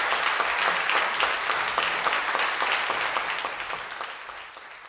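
Audience applauding, a dense patter of many hands clapping that fades away over the last couple of seconds.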